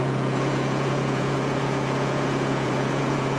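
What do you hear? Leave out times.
Fire pump engine running steadily under load, a constant drone, over the hiss of a water jet from a hose nozzle.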